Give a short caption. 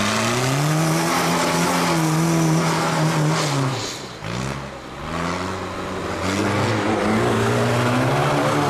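Off-road 4x4 competition truck engines revving hard, rising and falling in pitch again and again under load as the trucks claw up steep sand banks.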